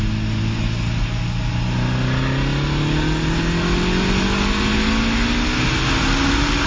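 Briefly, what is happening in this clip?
Suzuki Hayabusa's inline-four engine running under heavy wind noise on the microphone.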